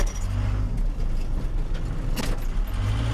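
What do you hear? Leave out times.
Case 580 Super K backhoe's diesel engine heard from inside the cab, running steadily.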